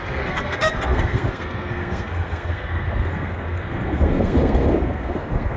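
Low, uneven outdoor rumble with no clear single source, and a few faint clicks about a second in.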